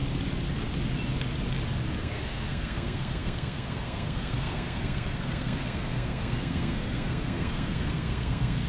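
Chicken skin deep-frying in hot oil: a steady sizzle with faint scattered crackles, over a steady low hum.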